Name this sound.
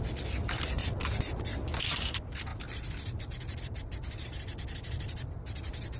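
spray can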